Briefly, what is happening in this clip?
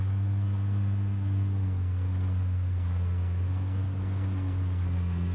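Jet ski engine running steadily at a slow cruise, its low hum shifting slightly in pitch now and then with the throttle, over the hiss of water along the hull.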